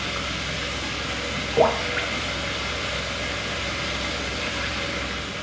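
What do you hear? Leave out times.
Grape juice concentrate pouring in a steady stream into a plastic fermenter bucket, with a few light knocks of the container along the way.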